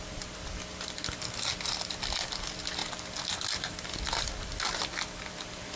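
Foil wrapper of a 2014-15 Panini Prizm basketball card pack crinkling and tearing as it is ripped open by hand. It comes as a run of irregular sharp crackles, starting about a second in and loudest a little past the middle.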